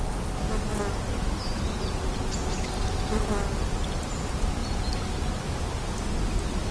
Lithuania, Azuolpamuse, mound
on the Azuolpamuse mound
12 September 2010